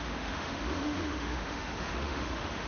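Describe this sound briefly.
A vehicle's engine running with a steady low rumble while it moves through deep floodwater, the water rushing and washing around it.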